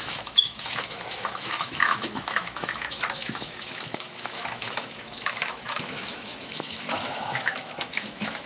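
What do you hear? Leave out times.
Several puppies eating dry kibble from a bowl: a dense, irregular crackle of crunching and pellets clattering against the bowl as they nose into it.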